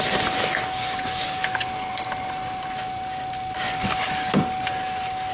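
Small plastic clicks and knocks of a wiring connector being worked loose from an engine's cylinder head temperature sensor, the loudest knock about four and a half seconds in. A faint steady high tone runs underneath.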